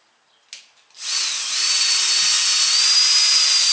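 Power drill boring a 3/16-inch pilot hole up into a garage ceiling joist: a click, then about a second in the drill starts and runs steadily with a high motor whine over the cutting noise.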